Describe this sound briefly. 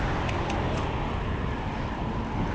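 Wind rumbling on the microphone of a moving bicycle rider, with car traffic passing in the lane alongside.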